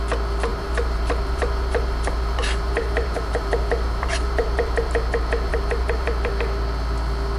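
Chef's knife mincing garlic on a cutting board: a run of quick, even chopping taps, about three a second at first and speeding up to about five a second, stopping shortly before the end.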